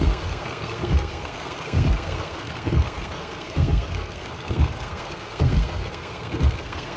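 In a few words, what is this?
windshield wipers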